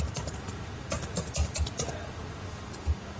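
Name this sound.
computer keyboard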